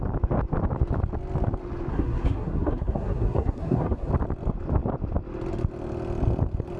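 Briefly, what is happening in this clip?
2001 Suzuki TS 125 ER's two-stroke single with an FRC aftermarket exhaust, running under way.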